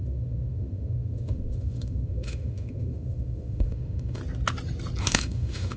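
Crusted clay ball cracking and crunching as fingers squeeze and tear it open. A few faint crackles come first, then denser, louder crackling near the end.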